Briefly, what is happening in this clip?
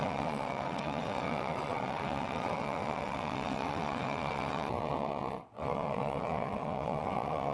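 Steady drone of an electric power sprayer's motor running as boards are sprayed.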